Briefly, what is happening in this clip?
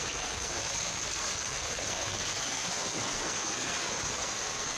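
Steady rushing and splashing water from water slides and a shallow splash pool, heard close up, with a few brief louder splashes.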